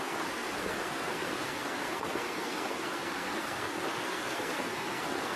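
Steady rushing of running water from a mountain stream, an even hiss with no rhythm.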